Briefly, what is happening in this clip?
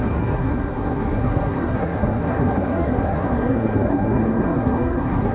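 Airbus A350 jet engines running: a steady rumble with a high whine held at a few fixed pitches.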